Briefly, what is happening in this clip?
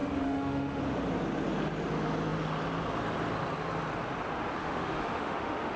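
Steady city street traffic noise.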